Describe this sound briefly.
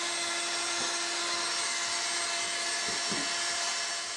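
Flexible-shaft rotary tool running at high speed, its small burr grinding lines into wood: a steady high whine over a rasping grinding noise.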